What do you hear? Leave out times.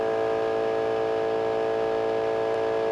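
Engine-number marking machine clamped on an outboard motor's block, running with a steady electric hum and buzz while it stamps the number.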